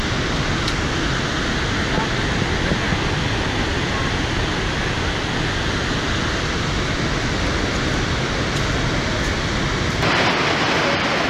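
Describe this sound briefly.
Horseshoe Falls at Niagara, a steady dense rush of falling water with deep rumble.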